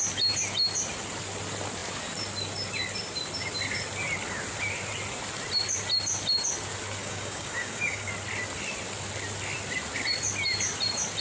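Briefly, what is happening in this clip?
River water rushing steadily over rocks, with birds singing over it: one bird repeats a short phrase of about four quick high notes several times, the loudest sounds, while other birds chirp on and off throughout.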